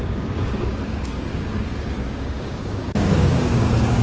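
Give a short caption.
City street traffic: buses and cars running, with engine noise throughout.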